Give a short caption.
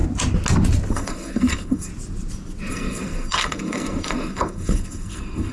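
Small metallic clicks and taps of hand work on a bicycle's control cable.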